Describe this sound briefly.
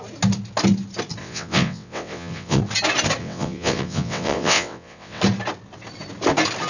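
Hammer striking the steel clamps and panels of concrete wall formwork as it is knocked loose for stripping: a run of irregular, sharp metallic knocks.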